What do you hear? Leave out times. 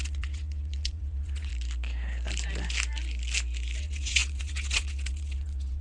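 A trading-card pack wrapper being torn open and crinkled by hand.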